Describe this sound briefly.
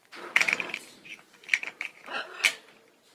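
African grey parrots giving short, harsh, growl-like calls and sharp clicks.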